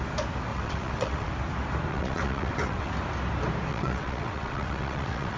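About six irregular sharp knocks over a steady low rumble; the loudest come around the middle.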